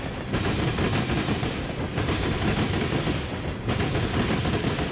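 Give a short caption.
Freight train's steel wheels rolling on rail as a string of tank cars passes close by, a loud steady rumble and clatter.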